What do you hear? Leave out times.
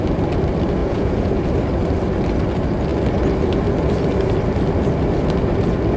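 Steady, even low rumble of a background ambience track, with no distinct events.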